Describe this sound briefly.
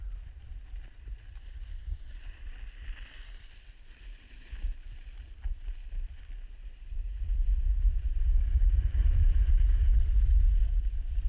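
Wind buffeting an action camera's microphone on a run down a groomed ski slope.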